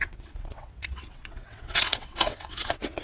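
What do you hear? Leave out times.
Close-miked eating.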